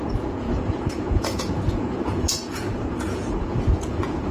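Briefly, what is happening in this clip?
Eating by hand from a steel plate: fingers squishing through chicken curry, with chewing and scattered small clicks as rings and metal bracelets knock against the plate.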